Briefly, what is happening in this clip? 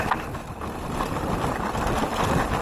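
Wind buffeting the camera microphone over the rattle and tyre noise of an electric mountain bike rolling fast down a rough dirt singletrack.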